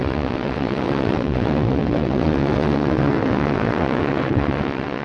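Sea surf washing onto a beach with wind buffeting the microphone. It swells about one and a half seconds in and fades over the last second, with a couple of brief knocks.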